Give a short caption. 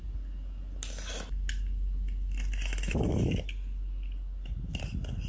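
A cardboard phone box is set down and handled, giving a few soft taps.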